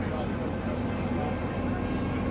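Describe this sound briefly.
Inside a Bristol RE bus, its rear-mounted Gardner six-cylinder diesel pulls hard and rises in pitch through the gears.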